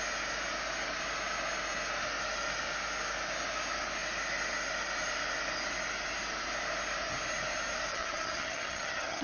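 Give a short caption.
Handheld heat gun running steadily, its fan blowing hot air over wet acrylic paint.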